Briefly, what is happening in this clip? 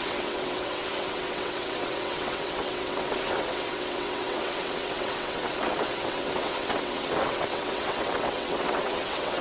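Fishing boat's engine running steadily under way, with a hum of several even tones over the rush of water and wind buffeting the microphone.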